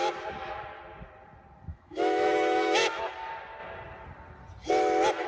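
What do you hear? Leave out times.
Reading six-chime steam whistle on Chesapeake & Ohio 614, blown in a series of long blasts with one short one. Each full chord rises in pitch as it opens and swells mid-blast, and each blast dies away with a lingering echo.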